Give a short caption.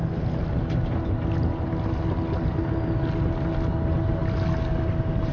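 Small fishing boat's engine running steadily, mixed with wind and water noise.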